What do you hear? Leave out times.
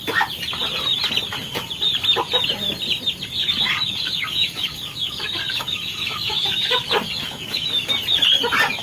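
A flock of young chickens clucking and peeping continuously while they peck at feed, with many short sharp taps mixed in.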